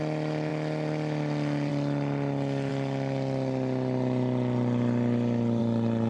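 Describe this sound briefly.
Portable fire pump's engine running steadily at high revs while it pumps water through the hose lines to the nozzles.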